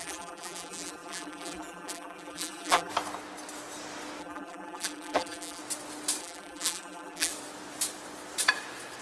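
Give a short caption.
Large metal lathe turning a steel workpiece, its tool cutting with a steady machine hum.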